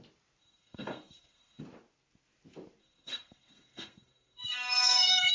Soundscapes > Other
Footsteps and creaky hinge on Keno Hill
A few footsteps on a wood floor in an echo-y old shack, followed the opening of a door with a very creaky hinge. The structure is most likely the last remaining building from 1920s-era Sheep Camp minesite. Recorded with a Sony MiniDisc on Keno Hill, Yukon in 2008.
keno-city, yukon, sheep-camp, creaky-hinge, keno, footsteps, signpost, old-building, door-hinge, field-recording, keno-hill, wood-floor